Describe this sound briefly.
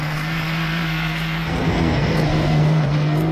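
Rally raid car engines running hard.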